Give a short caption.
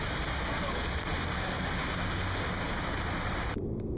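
Steady hiss of heavy rain and running water over a low rumble of city traffic on a waterlogged street.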